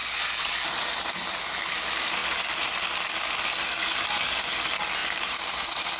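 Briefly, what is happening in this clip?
Sliced pork shoulder sizzling steadily as it is stir-fried in a nonstick wok, stirred and turned with a wooden spatula, the meat cooking until almost done.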